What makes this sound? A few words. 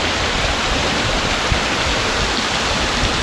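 noise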